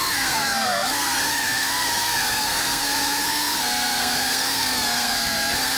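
Loud whine of an FPV quadcopter's brushless motors and propellers, holding a mostly steady pitch. The pitch dips briefly and climbs back about a second in and again near the end, as the throttle is eased off and pushed again.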